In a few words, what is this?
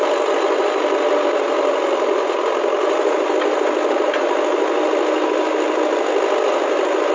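backhoe loader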